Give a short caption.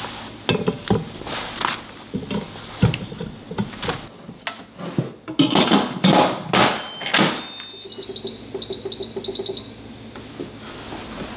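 Kitchen prep sounds.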